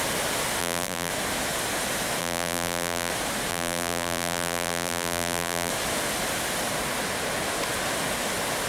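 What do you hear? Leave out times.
Steady, loud rush of floodwater pouring through a dam's open spillway crest gates, an even unbroken roar of falling water.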